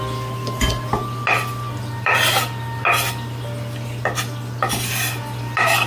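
Chef's knife scraping sliced onion off a wooden cutting board into a bowl: a series of short, sharp scrapes and knocks, roughly a second apart, over a steady low hum.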